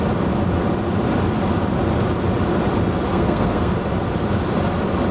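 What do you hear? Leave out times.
Steady tyre and road noise with engine drone inside the cabin of a 2011 VW Tiguan cruising at highway speed.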